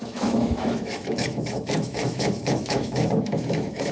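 A plastic nut being unscrewed, its threads rubbing and clicking in quick, irregular scrapes.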